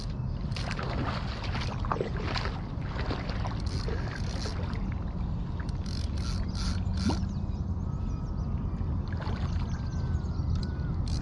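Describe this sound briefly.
Fishing reel being wound against a hooked fish, with bursts of sharp ratcheting clicks.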